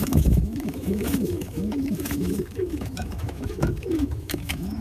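Several racing homer pigeons cooing together in a loft, many short low overlapping coos, with scattered sharp clicks and knocks among them.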